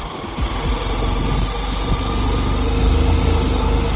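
Monkey bike's motor running steadily under load as it climbs a steep dirt trail. Strong wind buffets the microphone with a low rumble.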